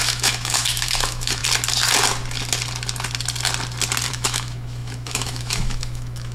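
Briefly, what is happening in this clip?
Foil wrapper of a trading card pack crinkling and tearing as it is ripped open by hand, with cards shuffled between the fingers.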